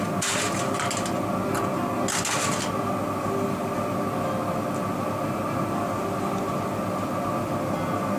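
Hair rustling in a few short bursts as a front roll of hair is pinned in place, the bursts within the first three seconds, then only a steady background hum.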